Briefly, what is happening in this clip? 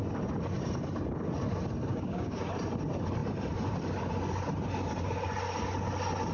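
Hürlimann Master 165 hp tractor's diesel engine working steadily under load while pulling a four-furrow plough.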